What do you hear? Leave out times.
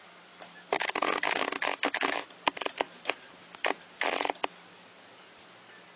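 Handling noise from assembling a laser engraver: braided cables, plastic connectors and cable clips rustle, scrape and click as they are fitted to the stepper motor and laser module. It comes in irregular short bursts.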